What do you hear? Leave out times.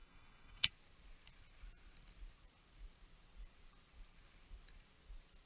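Uneven low rumble of handling and air movement on a small action-camera microphone while a fishing rod is jigged.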